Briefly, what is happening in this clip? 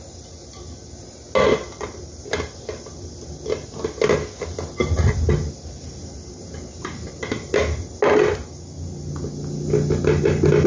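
An aluminium ring mould and a plate knocking and clinking as they are handled, with a few sharp knocks and lighter clicks.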